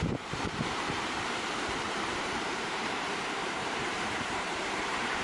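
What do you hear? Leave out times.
Steady rush of a fast-flowing muddy river.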